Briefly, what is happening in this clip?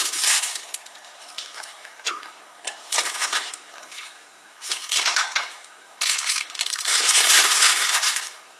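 Refrigerator contents being handled and put away: sharp clicks and knocks of containers set into clear plastic shelves and drawers.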